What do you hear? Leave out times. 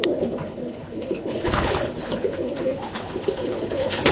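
Domestic pigeons cooing over one another without a break.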